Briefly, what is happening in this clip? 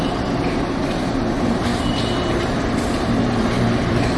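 Electric train moving slowly along the platform track below, a steady low running hum with a few brief faint high-pitched squeals.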